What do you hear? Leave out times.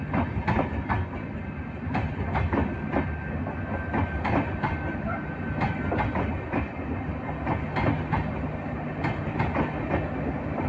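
Indian Railways express passenger train running past, its coach wheels clacking over the rail joints in quick, irregular knocks over a steady rush.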